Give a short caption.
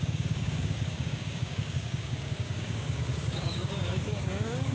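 Motorcycle engine running steadily at low speed, with tyre hiss on a wet road, heard from a motorcycle moving in slow traffic.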